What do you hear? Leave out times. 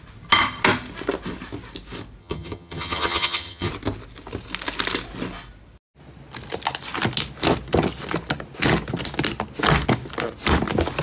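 Hands squeezing, stretching and tearing fluffy slime.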